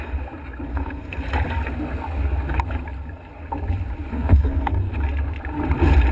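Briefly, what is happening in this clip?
Wind buffeting the microphone over water rushing past the hulls of a Nacra 5.8NA catamaran sailing fast in strong wind.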